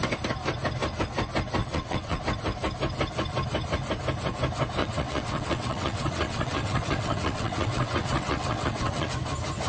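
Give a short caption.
Self-contained air power hammer running and striking red-hot steel on its anvil in a fast, even run of heavy blows over the constant hum of the machine's motor.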